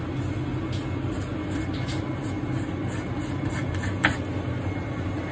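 Bamboo spatula scraping leftover urushi lacquer off a glass plate in short repeated strokes, with a sharper click about three and a half seconds in, over a steady low hum.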